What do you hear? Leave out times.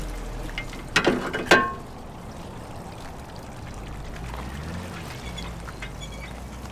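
Water splashing and trickling at the shallow edge of a boat ramp.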